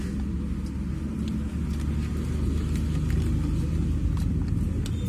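A steady low engine rumble from a motor vehicle running nearby, with scattered light clicks and rustles from a paper food wrapper being handled.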